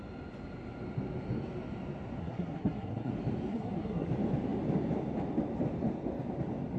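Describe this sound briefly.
MBTA Blue Line subway train moving along the platform close by.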